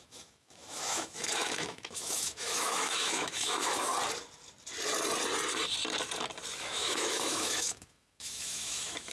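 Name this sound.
paper rustling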